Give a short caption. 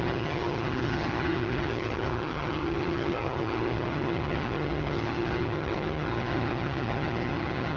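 Engine of an SHK wheeled mini skid steer loader running steadily as it drives.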